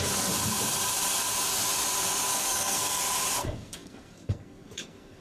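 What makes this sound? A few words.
water tap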